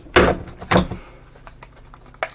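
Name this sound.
drill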